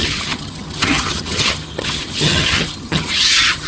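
Hammock fabric and sleeping bag rustling in a series of irregular swishes as a person shifts about in the hammock, with two soft thumps in the second half.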